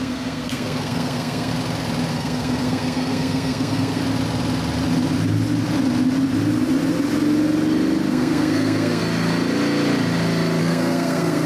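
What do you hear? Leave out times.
Ford 7.3L Godzilla pushrod V8 crate engine making a wide-open-throttle pull under load on an engine dynamometer.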